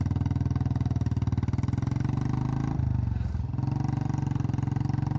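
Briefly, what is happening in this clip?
Motorcycle engine running steadily, its exhaust pulsing rapidly and evenly.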